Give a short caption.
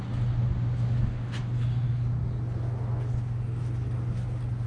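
A steady low mechanical hum, like a running engine or motor, with a few faint short clicks over it.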